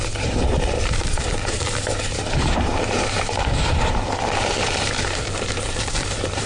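Hands crumbling and sifting reformed gym chalk: a dry, powdery crunching and rustling with many fine crackles as lumps break and powder pours through the fingers, a little louder at a few points.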